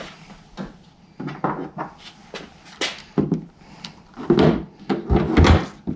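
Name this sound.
impact driver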